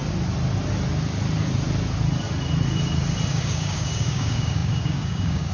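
Steady low rumble of outdoor background noise, with no distinct events. A thin, steady high tone sounds from about one and a half seconds in until near the end.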